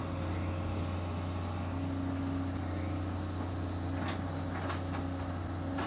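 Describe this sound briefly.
Hitachi UH045-5 hydraulic excavator's diesel engine running steadily while the arm and bucket dig mud out of a ditch.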